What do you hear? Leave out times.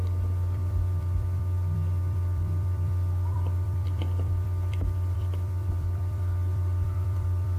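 Steady low electrical hum with fainter steady tones above it, broken by a few sharp, scattered computer-mouse clicks.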